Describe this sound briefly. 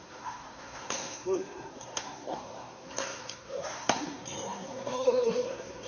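A badminton footwork drill on a tiled court.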